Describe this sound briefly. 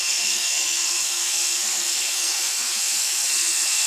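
Power drill running steadily, spinning a fiberglass rod and rotary brush that scrubs the inside of a foil flex dryer vent duct. The motor whines at a constant pitch.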